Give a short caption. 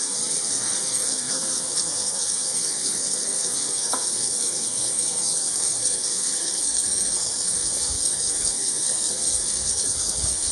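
Steady, high-pitched chorus of insects in the African bush, a dense buzzing trill that does not change.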